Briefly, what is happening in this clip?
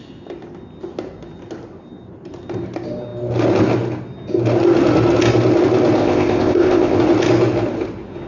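Domestic electric sewing machine stitching. Faint handling clicks come first.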